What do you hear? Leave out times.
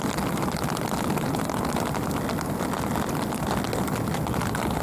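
Rain falling: a steady hiss with irregular sharp ticks of single drops.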